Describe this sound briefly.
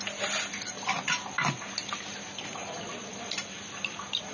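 Thin raw-mango pulp liquid dripping and trickling faintly through a stainless steel mesh strainer, with a few light ticks.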